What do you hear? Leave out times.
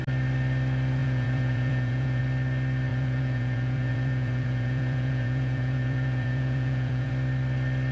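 Boat engine running steadily under load, with a strong low hum, while towing an empty barge almost up on step.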